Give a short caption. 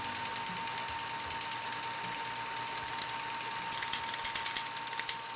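Film projector running.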